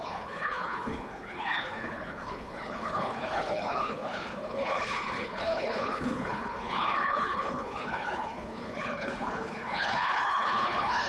Rodez, France - La récréation
les écoliers en récréation
Schoolchildren in Recreation
May 2017